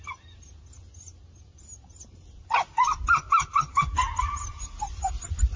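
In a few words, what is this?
dog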